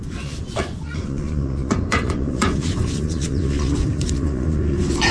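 Low rumble growing gradually louder, with a few light sharp clicks and a brief scrape as gloved hands work a metal clip over the edge of zinc roof flashing.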